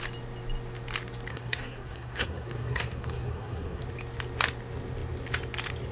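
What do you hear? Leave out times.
Plastic speed cube being turned fast in the hands: quick, irregular clacks and clicks as its layers are twisted. A steady low hum runs underneath.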